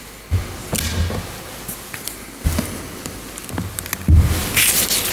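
Small handling noises as a priest works at the altar: a few soft knocks and clicks, with one louder thump about four seconds in and a brief hiss just after.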